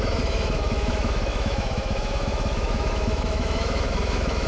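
Honda CRF300 Rally's single-cylinder engine running steadily as the motorcycle rides along a dirt road.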